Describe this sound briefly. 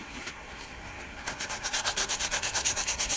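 Hand sanding.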